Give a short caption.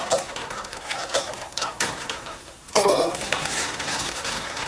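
Basket maker's iron beating rod (Schlageisen) knocking on a willow weave to pack the rods down tight, among irregular clicks and rustles of the willow rods.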